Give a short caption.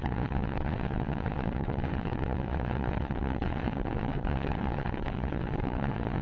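A moving train running steadily, with wind on the microphone over the rumble.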